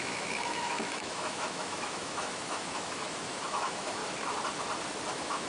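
Felt-tip marker writing on paper: faint, irregular scratchy strokes as words are written out.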